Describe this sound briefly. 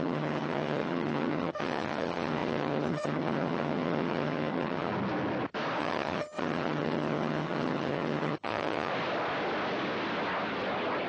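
Loud, steady rocket noise of a missile being launched from a warship, a dense rushing that continues throughout, with a few brief gaps where the sound cuts out.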